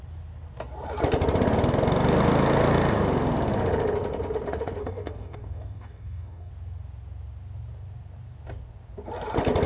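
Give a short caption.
Briggs & Stratton Classic push-mower engine started.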